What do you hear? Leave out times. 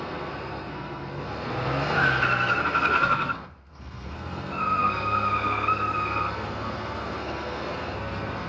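Chevy S10's 4.3-litre V6 idling steadily.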